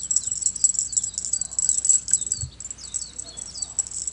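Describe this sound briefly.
Small birds chirping and twittering without a break, a fast stream of high chirps mixed with short falling notes.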